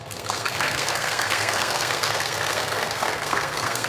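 A large audience of schoolchildren applauding, swelling up within the first half second and then holding steady.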